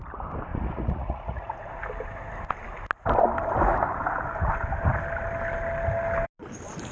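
Muffled underwater sound from a submerged action camera: water rushing and bubbling around a swimmer, with low thumps from his strokes and kicks. A faint steady tone runs through the second half, and the sound briefly drops out twice.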